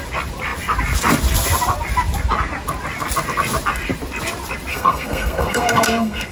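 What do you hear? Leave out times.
Backyard poultry calling in scattered short clucks and squawks.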